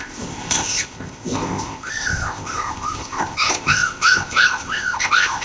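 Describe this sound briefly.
Young curly-coated puppy whimpering.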